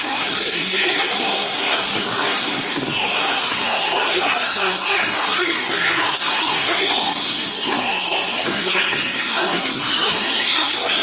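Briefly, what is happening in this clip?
A basketball game on a hardwood court: the ball bouncing as it is dribbled, sneakers squeaking on the floor, and players and spectators calling out.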